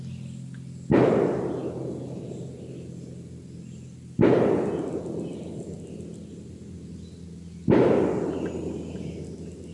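Three loud, sharp bangs, about three and a half seconds apart, each echoing away over about two seconds.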